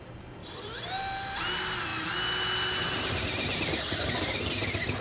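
Cordless drill boring holes through a pickup's steel bed floor: the motor spins up with a rising whine about a second in, runs steadily under load, and stops suddenly near the end.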